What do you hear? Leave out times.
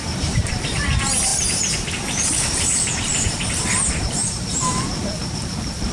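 High, evenly pulsed insect chirring runs steadily throughout.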